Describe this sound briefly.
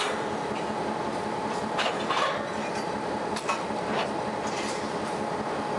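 Railroad tank cars rolling slowly along the track: a steady rolling noise with scattered sharp clicks and clanks from the wheels and running gear.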